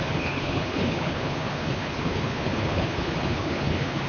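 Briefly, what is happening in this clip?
Steady factory-floor noise of a can buffer conveyor line: slat chain conveyors running with cans packed together and sliding on the buffer table, an even wash of sound with a few faint steady machine tones.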